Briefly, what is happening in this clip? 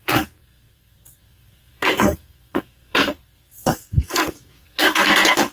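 HO scale Athearn Maxi-I well cars, small plastic models, clicking and tapping against each other and a wooden tabletop as they are handled and set down: irregular light clicks and knocks.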